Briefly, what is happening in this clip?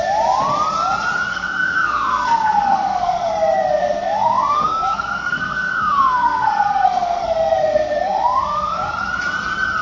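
Emergency vehicle sirens wailing.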